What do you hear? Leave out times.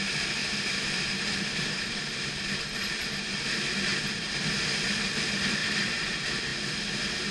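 BMW F 650 GS motorcycle engine running at a steady, even speed while riding on a dirt road, with a constant rush of road and wind noise underneath.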